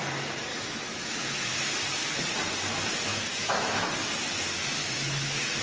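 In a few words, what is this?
barn ambience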